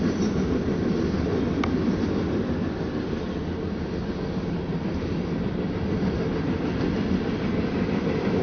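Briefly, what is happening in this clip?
Norfolk Southern freight train's cars rolling through a grade crossing, heard from inside a car.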